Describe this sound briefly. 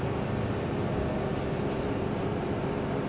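Mercedes-Benz O530 Citaro city bus heard from inside the cabin while under way.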